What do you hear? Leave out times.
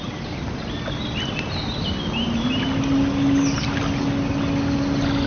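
Outdoor ambience: a steady low rumble with a few short bird chirps.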